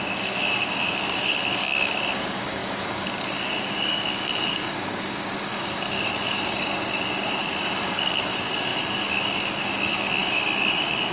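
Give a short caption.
A track worker's cutting tool working a steel rail and throwing sparks, with a steady high hissing whine.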